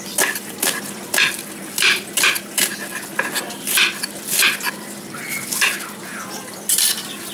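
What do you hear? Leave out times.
Kitchen knife slicing an onion on a wooden cutting board: irregular runs of sharp knocks as the blade hits the board.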